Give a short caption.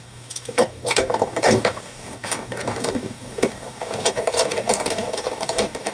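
Irregular metal clinks, knocks and short scraping rattles as a nut driver unfastens the handle of a Cold Steel Soldier's Targe buckler, with the loose hardware and the handle knocking against the shield.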